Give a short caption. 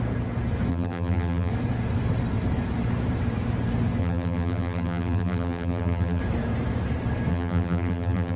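Harbour Hopper amphibious tour vehicle's engine running with a steady drone, heard from on board.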